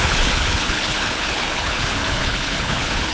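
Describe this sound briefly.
Wind buffeting the microphone.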